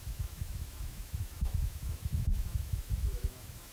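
Handling noise from a handheld microphone: irregular low thumps and rumbling as the mic is moved about in the hand.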